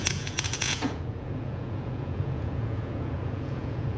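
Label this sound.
MIG welder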